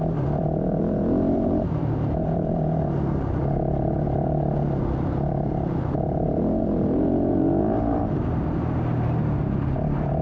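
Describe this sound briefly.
Rally motorcycle engine pulling hard on a gravel road, the revs climbing and dropping again with each gear change, over wind and road rush.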